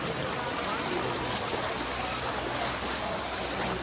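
Steady rushing of heavy rain and running water on a flooded street.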